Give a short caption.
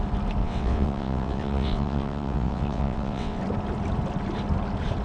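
Water lapping against the hull of a small boat.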